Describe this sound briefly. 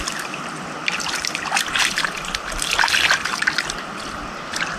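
Small, irregular splashes of hands working in shallow creek water, grabbing for a small brook trout, over a faint, even babble of the stream.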